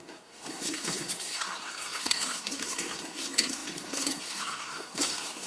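Kitchen tap running into a stainless steel sink, starting about half a second in, with water splashing over hands rinsing a clear container.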